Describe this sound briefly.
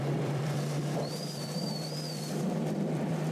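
Heavy rain pouring in strong wind, a dense steady roar, over a steady low hum.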